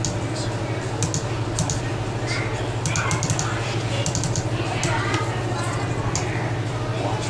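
Computer keyboard typing: irregular, quick key clicks in small runs, over a steady low electrical hum.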